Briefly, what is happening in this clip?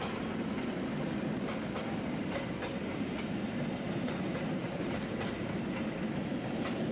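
Passenger train carriages rolling past at speed, the wheels clattering over rail joints and switches with many sharp clicks.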